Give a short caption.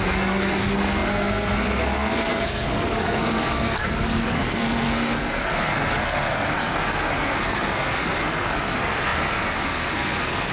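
City street traffic with an old tram running past.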